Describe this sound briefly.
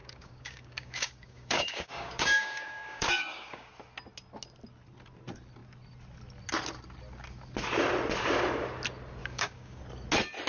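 Cowboy action shooting stage.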